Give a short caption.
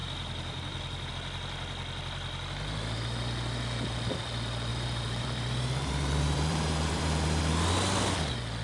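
EdgePerformance EP912STi turbocharged aircraft engine turning a propeller on a test stand during its test-run.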